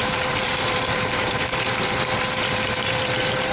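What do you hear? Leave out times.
Canned mackerel with onion, tomato and peppers sizzling in oil in a frying pan, an even steady sizzle, with a steady hum underneath.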